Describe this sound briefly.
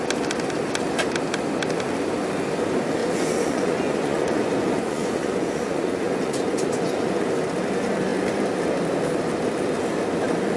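Steady cabin roar of an airliner in flight, jet engines and rushing airflow heard from inside the cabin, with a faint steady hum.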